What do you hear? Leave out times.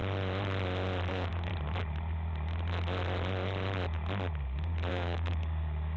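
A vehicle engine running and changing speed.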